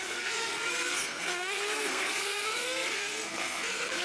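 Several glow-fuel RC car engines racing at once, their high, whining pitches overlapping and rising and falling as the cars accelerate and back off around the track.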